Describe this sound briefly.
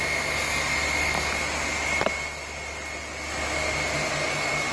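Griot's Garage BOSS electric random-orbital polisher running steadily with a high whine, buffing compound into oxidized fiberglass gel coat.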